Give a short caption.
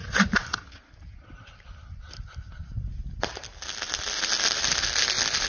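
Aerial fireworks bursting overhead.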